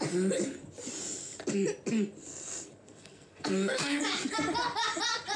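Children laughing hard in fits: two short bursts, then a longer run of laughter from about three and a half seconds in.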